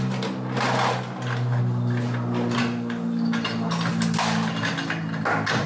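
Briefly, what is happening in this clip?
Irregular metallic clanks and knocks of a lever hoist being stripped by hand: its steel body, load chain and handle bumped and set down on a steel workbench.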